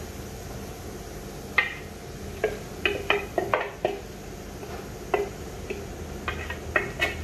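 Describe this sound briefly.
Spice-marinated chicken sizzling as it goes into a hot stainless-steel wok.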